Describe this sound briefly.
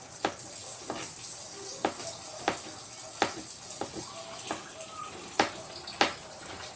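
Kitchen knife chopping garlic cloves on a plastic cutting board.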